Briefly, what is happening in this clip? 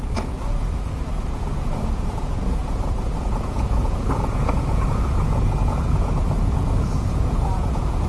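Car engine running with a steady low rumble as the car drives, heard from inside the cabin.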